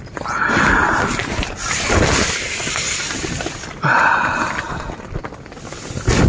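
Nylon tent fabric rustling and swishing in irregular bursts as it is handled and brushed against, with a soft thump near the end.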